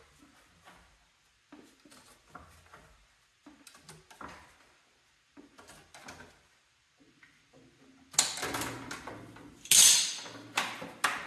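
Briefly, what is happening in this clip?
Hand snips cutting a notch out of a plastic fender piece.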